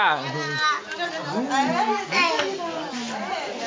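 Several people talking and calling out excitedly over one another, children's voices among them.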